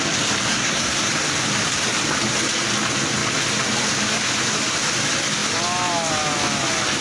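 Heavy, torrential rain pouring steadily onto a wet road and ground, a dense unbroken hiss. A brief wavering tone cuts through it about five and a half seconds in.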